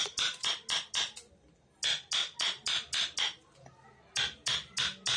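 A hammer striking a carving chisel into wood in quick, even blows, about four a second. The blows come in three runs with short pauses between them.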